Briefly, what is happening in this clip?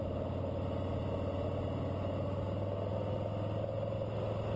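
Harley-Davidson Fat Boy Lo's V-twin engine running under way, heard from the rider's seat.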